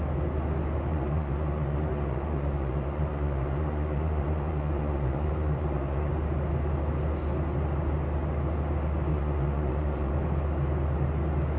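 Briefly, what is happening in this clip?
Airliner cabin noise in flight: a steady, even rush of engine and airflow noise with a deep low rumble.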